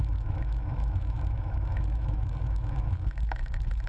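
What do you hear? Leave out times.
Wind buffeting the microphone of a GoPro on a moving bicycle's handlebar mount.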